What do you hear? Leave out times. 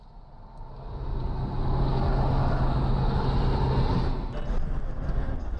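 Steady road and engine rumble of a car driving on a highway, heard from inside the cabin.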